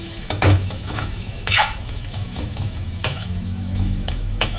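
Steel spoon stirring and scraping a dry mix of roasted vermicelli, milk powder and sugar in a metal kadhai, with scattered clinks of the spoon against the pan.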